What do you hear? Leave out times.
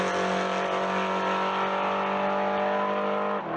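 G-body Chevrolet Malibu drag car launching at full throttle and pulling away down the strip. Its engine note wavers and climbs just after the launch.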